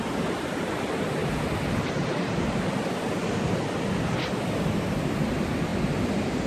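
Large waterfall in full spate: a steady, loud rush of falling and churning water. The river is at its highest level, with a high flow.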